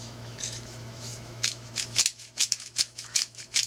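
McCormick black peppercorn grinder being twisted to grind pepper: soft rasping at first, then a quick run of sharp crackling clicks, about five a second, from a little under two seconds in.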